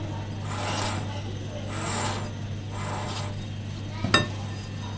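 Silicone spatula scraping and folding thick cake batter around a glass mixing bowl, in slow strokes about once a second over a low steady hum, with one sharp clink against the bowl about four seconds in.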